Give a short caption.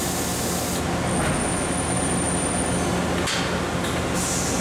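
Centerless guidewire grinder running in production: a steady mechanical hum and hiss, with a few short high whistles now and then.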